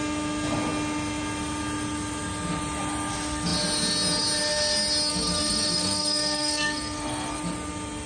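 AccTek CNC router spindle running with a steady whine while its bit mills into an MDF sheet. From about three seconds in, the cutting grows louder and shriller for about three seconds, then eases back.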